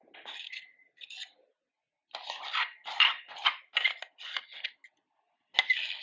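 Metal spoon scraping wet banana-peel paste out of a stainless steel mixer-grinder jar: a run of short scrapes in several groups, with a sharper knock about six seconds in.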